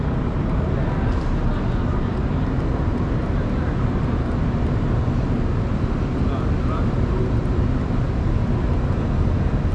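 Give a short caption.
Steady background din of a large exhibition hall: indistinct crowd chatter over a continuous low rumble.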